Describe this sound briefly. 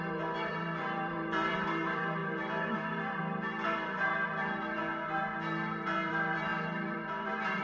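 Full peal of four church bells, tuned e', g', a' and c'', all ringing together, their strokes overlapping continuously in an irregular, shifting pattern.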